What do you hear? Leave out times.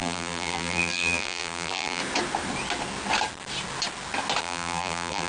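Screwdriver taking small screws out of the thin sheet-metal shield on the back of an LCD monitor panel: light metallic clicks and ticks.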